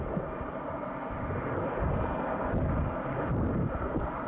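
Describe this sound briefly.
Muffled rumbling and gurgling of water heard by a camera held underwater, with a faint steady drone running underneath.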